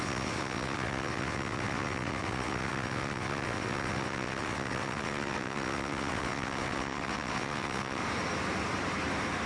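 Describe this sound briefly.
A cargo ship's diesel engines and engine-room machinery running.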